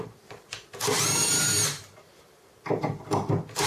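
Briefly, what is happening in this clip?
Cordless impact driver sinking woodscrews into a softwood block.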